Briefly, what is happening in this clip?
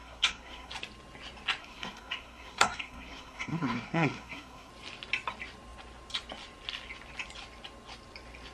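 Close-miked eating: crisp chewing of kale and cabbage salad, with metal fork tines clicking and scraping against a glass bowl in many small ticks.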